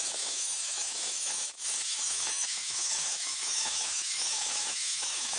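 Steel being ground or sanded with an abrasive: a steady hissing rasp with faint wavering high squeals, which breaks off for an instant about one and a half seconds in.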